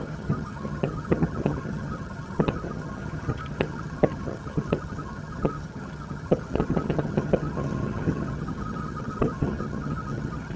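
Distant fireworks going off: irregular sharp bangs and crackling pops, sometimes several close together, over a steady background noise.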